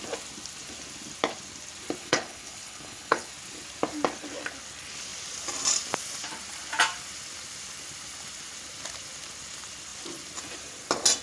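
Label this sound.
frying food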